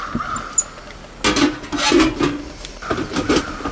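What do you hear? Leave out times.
Tin snips cutting through thin black sheet-steel stovepipe.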